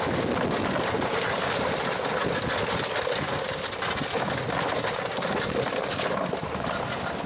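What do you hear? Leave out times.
Lifted E-Z-GO golf cart on 22-inch tires driving along a leaf-strewn dirt trail: the steady running noise of the cart and its tyres on the trail.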